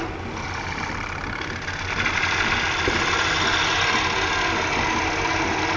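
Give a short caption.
Bowl gouge taking light cuts in the inside of a small wooden bowl spinning on a lathe: a steady hiss of shavings over the lathe's motor hum.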